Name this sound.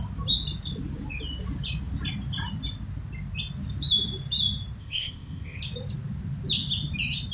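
bird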